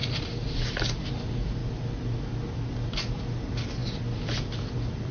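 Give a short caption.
Pages of a small paper tarot guidebook being leafed through.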